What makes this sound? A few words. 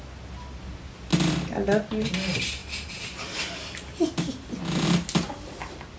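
voice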